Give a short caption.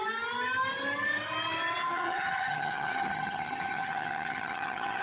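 EMRAX 228 axial-flux permanent-magnet synchronous motor, driven by eDrive 400 controllers, spinning up from standstill.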